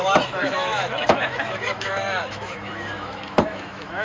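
Hammers striking a painted concrete-block wall: a few sharp, separate blows, the loudest near the end, with people's voices in between.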